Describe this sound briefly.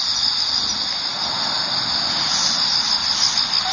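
Steady chorus of crickets and other insects trilling.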